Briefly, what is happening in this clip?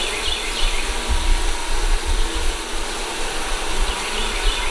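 A honeybee colony roaring loudly as its nuc is opened and frames are moved: a steady, dense buzz of many bees, with a low rumble underneath. The roar leaves the beekeeper wondering whether he dropped the queen.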